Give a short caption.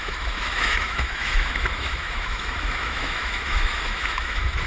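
Whitewater rapids rushing steadily around a downriver racing kayak, with intermittent splashes from paddle strokes and a low buffeting rumble of water against the boat.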